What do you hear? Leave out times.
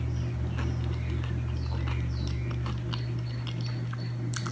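A person chewing a bite of deep-fried avocado, with faint wet mouth clicks here and there, over a steady low hum.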